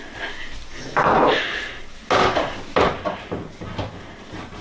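Knocks and clinks from a pull-out pantry drawer as a toddler rummages among the glass baby-food jars in it: three sharp knocks about one, two and three seconds in, the middle one loudest, then a few lighter clicks.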